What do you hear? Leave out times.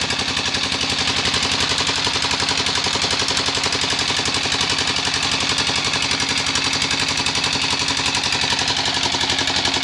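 A 25 hp Petter-type ('Peter') diesel engine running steadily at working speed, its firing strokes a fast, even pounding, with the flat drive belt and line shaft of a flour mill turning under load.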